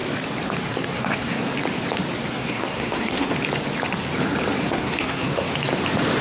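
Cat lapping and licking at a glass saucer: faint, irregular wet tongue clicks, a few a second.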